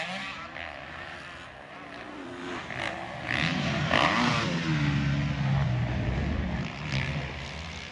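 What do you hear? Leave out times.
Motocross dirt bike engines revving, their pitch rising and falling as they accelerate and ease off around the track.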